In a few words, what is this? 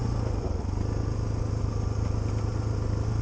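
motorcycle engine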